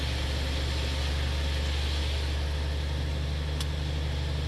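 Trailer truck's diesel engine running with a steady low drone.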